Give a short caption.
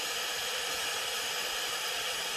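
MAPP gas hand torch burning with a steady hiss as it heats steel flat bar.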